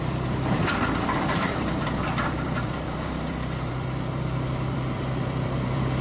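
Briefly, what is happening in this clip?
Bystroň Pirana Longa wood chipper with its 14 hp Kohler petrol engine running steadily.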